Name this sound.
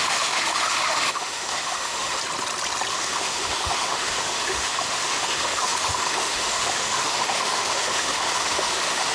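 stream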